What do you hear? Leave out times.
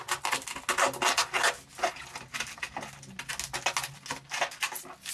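Packing tape on a cardboard box being cut open along the seam with a handheld blade.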